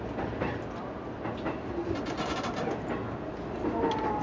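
E233-series electric commuter train running on the rails, with a steady rumble and irregular clicks of the wheels over rail joints. A short high tone sounds near the end.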